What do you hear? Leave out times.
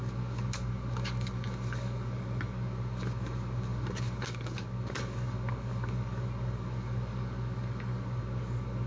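Steady low hum, with a few sharp crinkles and clicks from paper flyers and a plastic-wrapped hair package being handled.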